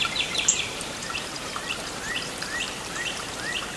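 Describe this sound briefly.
Several songbirds singing: fast descending whistled sweeps, trills of rapid repeated notes and short high chips, over a steady hiss.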